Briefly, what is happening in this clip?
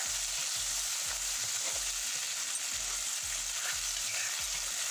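Chicken pieces sizzling steadily as they fry in hot oil in a black iron kadai, stirred now and then with a ladle that scrapes lightly against the pan. The meat is in its first stage of browning.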